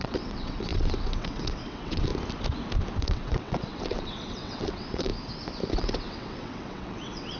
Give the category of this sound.
Soundscapes > Nature